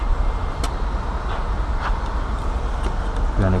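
About three faint clicks, roughly a second apart, as a GT Tools glass-cutting tool is handled and set against a car's body, over a steady low rumble.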